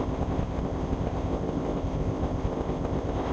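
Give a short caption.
Steady, muffled wind rush on a motorcycle-mounted GoPro Hero 3+ at motorway speed, mixed with the bike's engine and tyre noise: one continuous low rumble with no break or change.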